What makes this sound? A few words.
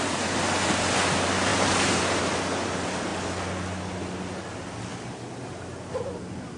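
ocean waves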